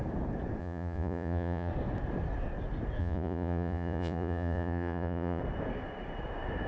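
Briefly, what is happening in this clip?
F-4EJ Kai Phantom II's twin J79 turbojets whining on final approach, heard through heavy wind buffeting on the microphone.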